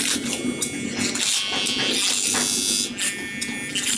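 Energized laminated-core transformer buzzing steadily, with several short clinks as steel stampings are pulled one by one out of the gap between its limbs, the magnetic shunt between primary and secondary being removed.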